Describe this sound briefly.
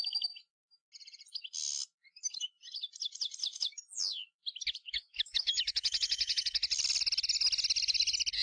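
European goldfinch of the large 'major' race singing: runs of rapid twittering trills and buzzy notes with brief pauses between phrases.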